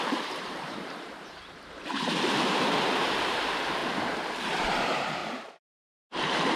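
Small waves washing onto a sandy beach, a steady wash of surf that grows louder about two seconds in. It cuts out completely for under a second near the end, then comes back.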